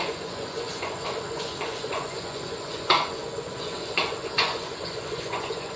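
A steady low hum with about nine or ten light, scattered clicks and clinks over it; the sharpest comes near the middle.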